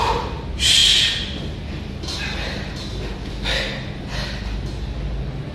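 A weightlifter breathing hard between sets of barbell lifts: several short, hissing exhales, the loudest about a second in, as he recovers from the effort.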